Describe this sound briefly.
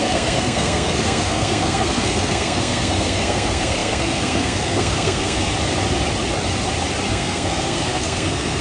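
Steady rush of water from a mountain stream and waterfall, cutting in abruptly and growing gradually a little quieter.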